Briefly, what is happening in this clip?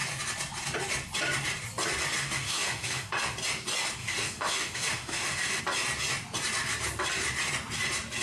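Kitchen utensils knocking and clattering on the counter as food is prepared by hand.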